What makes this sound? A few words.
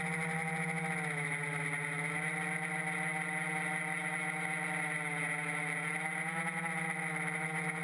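multirotor drone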